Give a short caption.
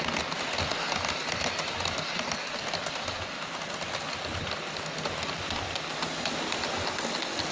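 HO-scale model trains rolling past on KATO Unitrack over a plastic viaduct: a steady rolling rattle with a dense stream of small clicks from the wheels and rail joints.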